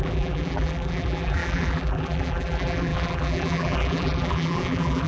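Vehicle engine idling with a steady low rumble, while a crow caws briefly about one and a half seconds in.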